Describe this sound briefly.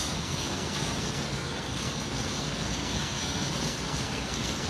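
Rake of open freight wagons in an engineering train rolling past: a steady, unbroken rumble and rattle of steel wheels on the rails.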